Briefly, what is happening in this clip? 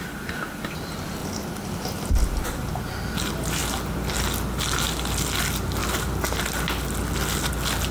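Spatula tapping and scraping chopped carrot out of a plastic food processor bowl into a stainless steel mixing bowl.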